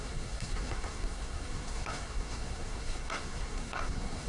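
Computer keyboard keystrokes, faint: about seven separate key presses at irregular intervals as a short command is typed.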